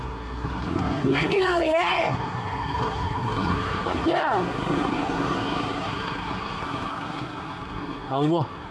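A few short spoken phrases over a steady background of street traffic noise.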